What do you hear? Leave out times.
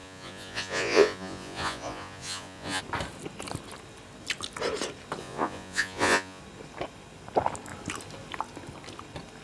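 Close-miked eating sounds of a man eating rice with fish curry by hand.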